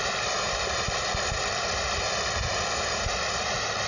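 Water spraying at close range, a loud, steady hiss, with a few short low bumps under it.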